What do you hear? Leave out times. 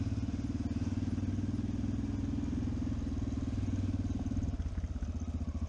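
Single-cylinder motorcycle engine pulling at low speed, heard from the rider's own bike.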